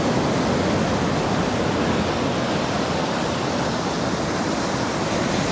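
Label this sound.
ocean waves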